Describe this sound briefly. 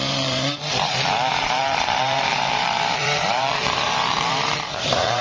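Husqvarna 395XP 94 cc two-stroke chainsaw running at full throttle, ripping lengthwise through a sengon log. The engine pitch wavers up and down as the chain loads in the cut.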